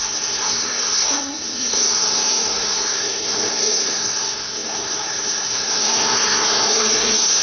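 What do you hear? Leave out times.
Homemade RC catamaran speedboat's small motor whining with a buzz as it runs across the water, its pitch shifting up and down with the throttle.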